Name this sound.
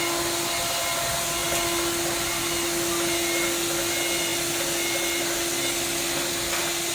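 forklift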